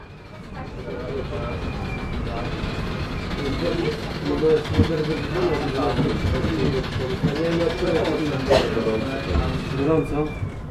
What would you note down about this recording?
entrance room to the cafe on the top of the mountain. a few tourists talking. wind penetrating through chinks in the wooden walls. coin pressing machine clatter. (sony d50)